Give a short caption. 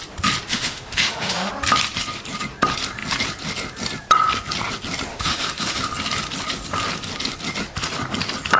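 Spice paste of shallots, garlic, chilies, ginger and turmeric being ground fine by hand: irregular knocks and scrapes, with a light ring on some of the strikes.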